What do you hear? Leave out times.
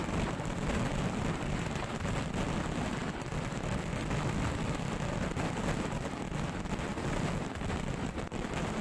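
Fireworks display.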